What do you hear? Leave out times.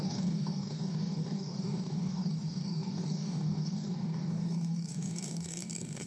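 Fat pneumatic tyres of a wheeled downhill sled rolling fast on asphalt.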